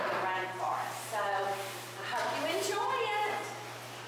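Speech: a voice talking, words not made out, over a steady low hum.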